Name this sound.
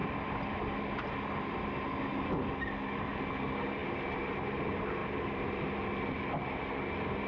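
tractor engine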